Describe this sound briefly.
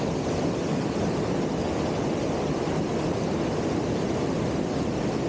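Waterfall and cascading mountain stream rushing, a loud, steady, even roar of white water that does not change.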